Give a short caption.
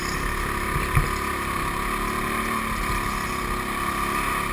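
Go-kart heard from its own seat, its motor droning steadily while the pitch rises and falls with the throttle through the corners.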